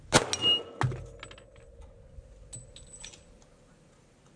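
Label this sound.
pistol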